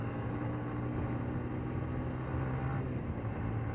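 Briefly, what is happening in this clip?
Yamaha Vixion R 155 VVA motorcycle's single-cylinder engine running steadily while the bike rides along, with road and wind noise.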